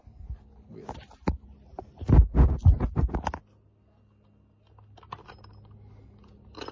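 Clicks and knocks from handling, with a burst of rattling thumps about one and a half to three seconds in. After a short drop-out come a few sharp metal clicks as the KX85's aluminium crankcase halves are worked apart.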